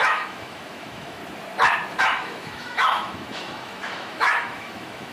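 Small Shih Tzu-type dog barking: six sharp barks, the first four in quick pairs, over about five seconds.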